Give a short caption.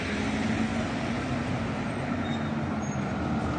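Volvo B9TL diesel double-decker bus engine running as the bus drives along the road, over general street traffic noise.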